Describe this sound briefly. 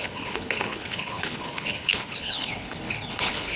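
Sharp snaps of chili pepper stems breaking as the peppers are picked by hand, about a dozen at irregular intervals, a few louder than the rest. Behind them runs a steady high insect drone with soft bird calls.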